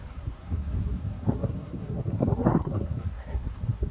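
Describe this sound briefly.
Wind buffeting the microphone: a loud, uneven low rumble that swells and eases, with faint voices now and then.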